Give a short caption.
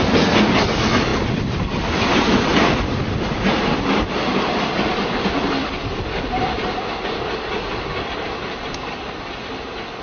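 Freight train of tank wagons hauled by Korail electric locomotive 8580 passing close by, its wheels clattering over the rail joints.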